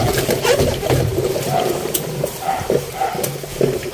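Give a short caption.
Damp laundry being shifted by hand inside a top-load washing machine tub: uneven rustling and watery sloshing with small knocks against the tub.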